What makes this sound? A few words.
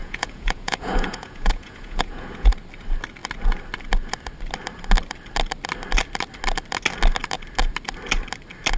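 footsteps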